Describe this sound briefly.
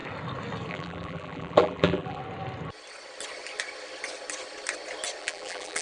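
Tempering of seeds, garlic and dried red chillies crackling and popping in hot oil.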